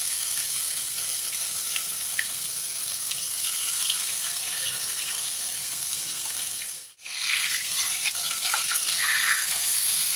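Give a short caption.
Fish pieces frying in hot oil in an iron kadai: a steady sizzle, with a spatula now and then scraping the pan as the pieces are turned.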